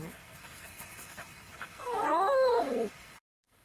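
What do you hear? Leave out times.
A dog vocalising.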